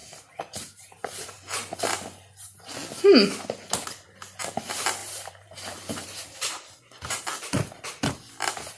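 Hands kneading and pressing soft homemade cornstarch play dough on a floury wooden tabletop and in a plastic tub: irregular soft pats, taps and rubbing.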